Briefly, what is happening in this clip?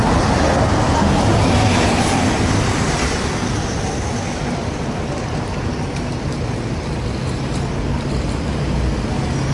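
Busy city street traffic.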